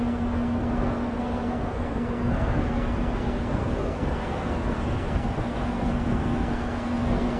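Wind buffeting the microphone on an open cruise-ship deck over a steady machinery hum from the ship, heard near the funnel's vent grilles.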